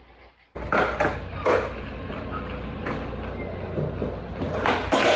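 Skateboard on a concrete garage floor: sharp clacks of the tail popping and the deck hitting about a second in, the wheels rolling in between, and a louder cluster of hits near the end as the board strikes the floor and rail.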